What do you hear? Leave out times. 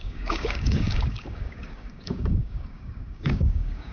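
Handling noise aboard a fishing kayak on the water.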